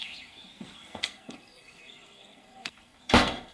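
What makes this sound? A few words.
birds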